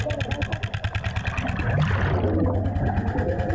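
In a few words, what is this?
jackhammer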